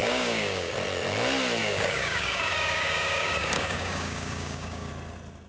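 Motorcycle engine revved twice, then dropping in pitch and settling into a steady idle that fades out near the end.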